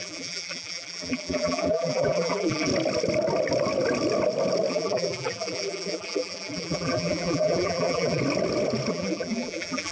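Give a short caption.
Scuba regulator exhaust.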